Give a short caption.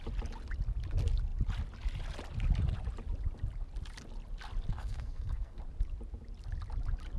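Wind buffeting the microphone, with water sloshing and slapping against the hull and outrigger floats of a small outrigger boat. The sound rises and falls unevenly in gusts.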